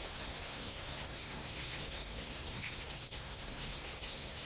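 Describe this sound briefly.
Heavy monsoon rain falling steadily onto flooded ground and plants, a constant hiss. It is louder.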